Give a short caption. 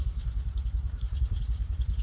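Small deba kitchen knife being sharpened on a wet whetstone: rapid, even back-and-forth strokes, the blade scraping over the stone with a dull knock at each pass.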